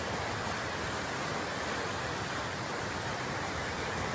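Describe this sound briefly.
Muddy flash-flood water rushing in a broad torrent, a steady, unbroken rushing noise.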